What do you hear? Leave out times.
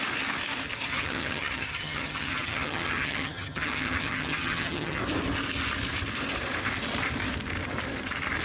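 2018 Santa Cruz Hightower LT mountain bike descending rough, rocky dirt singletrack: a steady rush of tyre and wind noise, broken by frequent knocks and rattles as the bike hits rocks and bumps.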